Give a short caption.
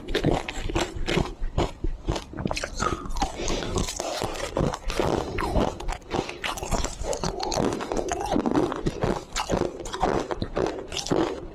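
Coloured ice cubes being bitten and crunched between the teeth: a fast, irregular run of sharp crunches mixed with chewing.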